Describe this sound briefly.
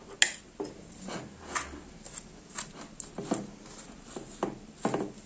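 Table knife spreading softened butter inside a hollowed-out bazlama flatbread: faint scraping of the blade over the bread with scattered light clicks and taps at irregular moments.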